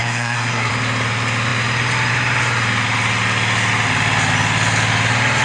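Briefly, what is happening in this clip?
A motor running steadily with a constant low hum, growing gradually louder, over a faint steady high whine.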